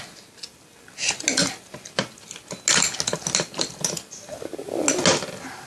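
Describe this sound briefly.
A spoon clinking and scraping against a glass bowl in irregular knocks while stirring thickening slime.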